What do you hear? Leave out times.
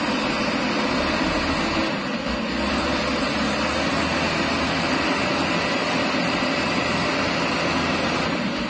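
Mitsubishi Colt Diesel truck's diesel engine working hard under load as the truck crawls through thick mud.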